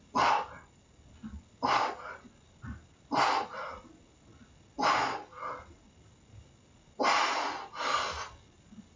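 Sharp, forceful exhalations from a man straining through bar dips, one short breath roughly every second and a half with each rep, two close together near the end as the set gets hard.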